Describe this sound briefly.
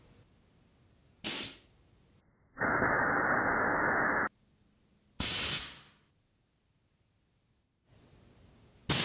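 Compressed air from an air-compressor blowgun blasting through a pipe to fire pieces of straw.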